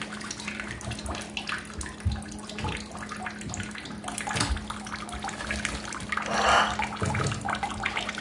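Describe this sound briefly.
Thin stream of tap water running into a stainless steel kitchen sink while a pet conure bathes under it, with irregular splashes and flutters as it moves in the water. A steady low hum runs underneath.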